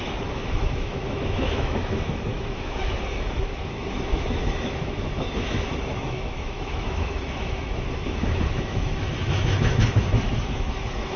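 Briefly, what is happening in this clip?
Freight train's wagons rolling past at speed, wheels clattering over rail joints in a continuous run of clicks over a steady rumble.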